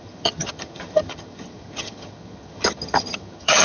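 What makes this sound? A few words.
band saw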